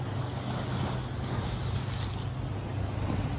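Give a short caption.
Sea waves washing against a rocky shoreline, with wind rumbling on the microphone, steady throughout.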